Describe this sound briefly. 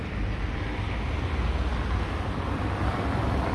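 Outdoor street ambience: wind rumbling on the microphone under a steady traffic hiss that grows gradually louder.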